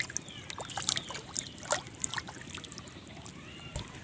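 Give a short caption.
Shallow paddy-field water splashing and sloshing.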